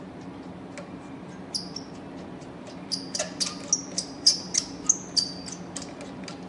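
A run of short, high-pitched squeaks, a few a second, starting about one and a half seconds in, over a low steady hum.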